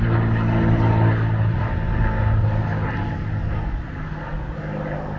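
Cessna 182S Skylane's six-cylinder piston engine and propeller humming overhead, a steady low drone that weakens a little near the end as the plane moves away.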